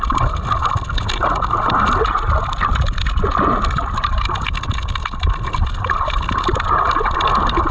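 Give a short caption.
Underwater water noise picked up by a submerged action camera: a steady gurgling, sloshing wash of water with low rumble and scattered small ticks.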